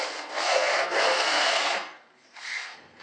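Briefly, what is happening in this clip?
Long 50-grit sanding block rubbed along the edge of a model aircraft elevator panel in long, rasping strokes.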